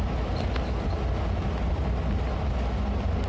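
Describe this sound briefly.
Cabin sound of a Neobus Mega BRT articulated bus driving: a steady low engine drone and road rumble.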